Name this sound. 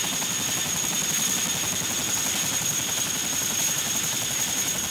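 helicopter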